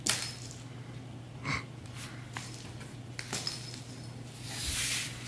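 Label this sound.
floor knocks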